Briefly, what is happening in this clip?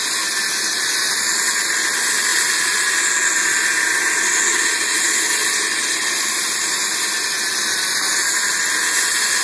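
Battery-powered toy train running on plastic track.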